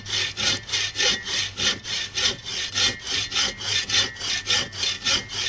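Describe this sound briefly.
Sven folding saw cutting through a roughly 3-inch oak limb with quick, steady back-and-forth strokes, the blade rasping through hardwood.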